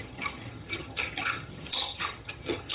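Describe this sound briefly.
A person chewing a bite of deep-fried battered seafood with her mouth close to the microphone: irregular crisp clicks and wet mouth smacks.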